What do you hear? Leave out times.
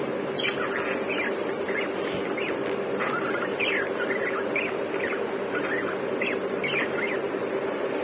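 Budgerigars chattering: quick, short chirps and warbles scattered all through, over a steady low hum.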